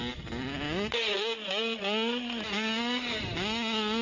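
Dirt bike engine revving hard under load, its pitch climbing and dipping several times as the throttle opens and closes.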